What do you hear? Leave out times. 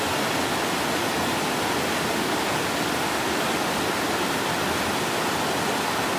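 Mountain stream cascading over mossy rocks: a loud, steady rush of falling water.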